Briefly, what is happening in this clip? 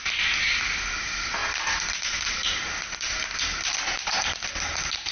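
Mustard and cumin seeds popping and crackling in hot oil in a steel kadhai as a tempering.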